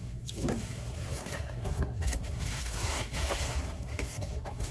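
Adjustable pliers clicking and scraping on the aluminium hex cap of a hydraulic suspension filter housing as it is snugged down without over-tightening, a few separate knocks over a steady low rumble.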